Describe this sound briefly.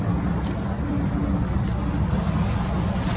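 Union Pacific diesel locomotive running as it creeps along, a steady low engine drone.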